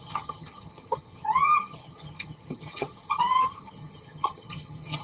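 Baby monkey giving two short calls that rise and fall in pitch, about a second in and again about three seconds in. Light taps and knocks come in between as the monkeys move about the wire cage and its plastic balls.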